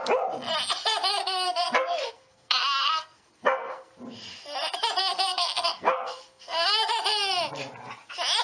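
A baby laughing in repeated fits, with a dog barking in between.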